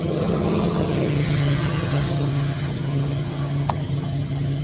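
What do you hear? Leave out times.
A motor vehicle driving past.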